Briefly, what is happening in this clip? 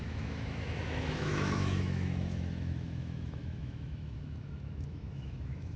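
A motor vehicle passing by.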